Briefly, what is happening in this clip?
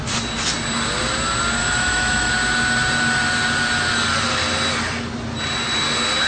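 Cordless drill running under load into PVC pipe over a wooden frame. Two quick trigger blips come first.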